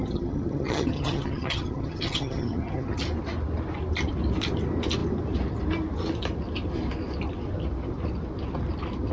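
Someone eating rice and egg curry by hand: fingers squishing and mixing the rice on a plate, then chewing a mouthful, with many short wet clicks and smacks scattered throughout. A steady low hum runs underneath.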